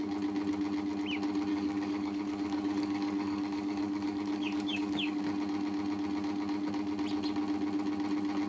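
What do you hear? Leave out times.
A steady motor-like hum with one constant low pitch runs throughout. Over it come brief, high peeps from ducklings, a dozen or so scattered singly and in short runs of two or three.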